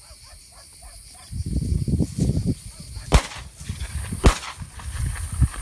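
Two shotgun shots, sharp cracks a little over a second apart in the middle of the clip.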